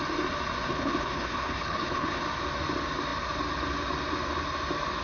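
Steady hiss of background noise, even throughout, with no distinct event.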